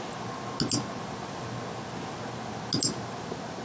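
Two quick pairs of computer mouse clicks, one about a second in and another near three seconds, with near silence around them.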